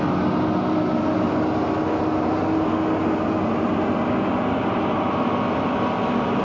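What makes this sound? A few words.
motor grader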